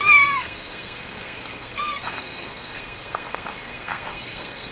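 Two-week-old kitten mewing. There is one high-pitched mew, about half a second long, that drops in pitch at the end, then a short mew about two seconds in.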